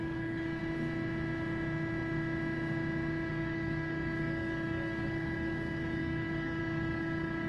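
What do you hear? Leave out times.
A 15 hp Cincinnati 135-ton CNC hydraulic press brake running, its hydraulic pump giving a steady, many-toned hum.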